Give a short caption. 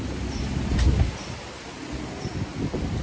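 Outdoor work noise: low rumbling and rustling as a person works at a wheelbarrow of compost.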